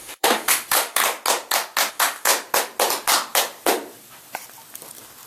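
Hands clapping: a quick, even run of about fourteen claps, about four a second, lasting some three and a half seconds and then stopping.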